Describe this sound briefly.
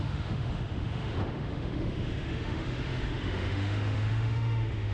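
Four-wheeled ATV (quad buggy) engine running steadily while under way, its pitch rising and falling several times as the throttle changes.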